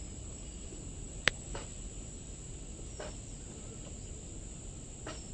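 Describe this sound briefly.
Steady high-pitched drone of insects.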